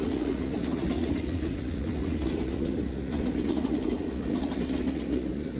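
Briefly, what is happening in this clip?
Union Pacific passenger cars of a steam excursion train rolling past, their steel wheels making a steady rumble and clatter on the rails.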